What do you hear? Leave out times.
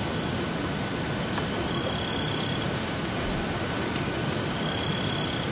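Rainforest insect chorus: a steady, high-pitched cricket-like trill, with faint short calls recurring now and then.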